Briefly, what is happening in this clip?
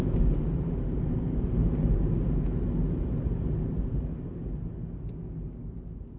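Steady low rumble of road and engine noise from a car driving on a highway, with a few faint clicks.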